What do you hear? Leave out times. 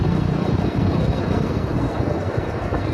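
Wind rushing over the microphone and a motorcycle running along at road speed.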